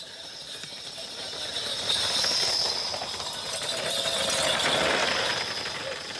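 A pair of racing water buffalo galloping past hauling a wooden cart on a dirt track: hoofbeats and a fast wheel-and-cart rattle that grow louder as they near and pass, loudest about three and again about five seconds in.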